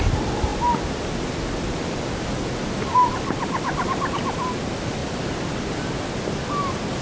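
Northern pygmy owl calling: a short whistled note about half a second in, then another note running straight into a quick string of about ten short, evenly spaced notes, and a single note near the end.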